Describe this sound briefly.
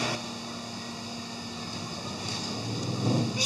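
Steady mechanical hum of fish-farm equipment with several fixed tones.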